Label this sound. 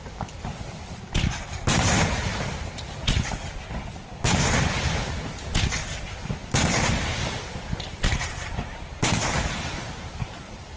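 fireworks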